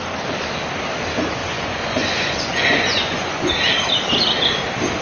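Wild birds calling: scattered short high chirps and a few quick downward-sliding notes over a steady background hiss.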